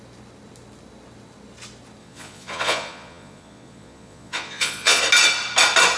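Kitchen utensils and cookware clattering and scraping, several sharp knocks in quick succession in the last two seconds, after a mostly quiet stretch broken by one short scrape.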